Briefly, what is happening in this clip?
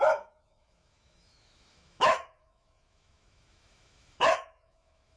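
Border collie barking in short, sharp barks, about fourteen in all, some single and some in quick runs of two or three.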